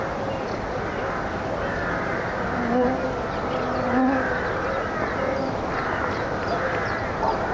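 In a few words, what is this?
rooster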